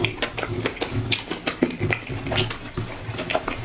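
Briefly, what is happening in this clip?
Wet chewing and lip smacking while eating fufu and egusi soup with goat meat by hand, with many sharp mouth clicks throughout. Sticky food squishes between the fingers.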